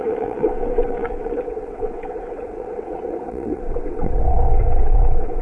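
Muffled pool water sloshing and lapping at a camera held at the water's surface, over a steady hum, with a louder low rumble of water for about a second near the end.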